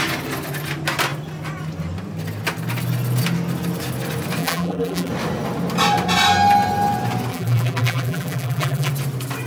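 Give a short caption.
Metal parts and hand tools clinking and knocking during a manual truck gearbox rebuild.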